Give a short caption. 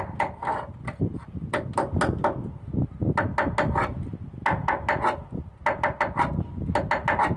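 Hammer striking steel fittings in quick bursts of several blows, each with a metallic ring.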